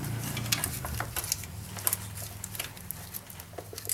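Scattered light clicks and knocks of hands and tools disconnecting the wiring from a car alternator, over a steady low hum.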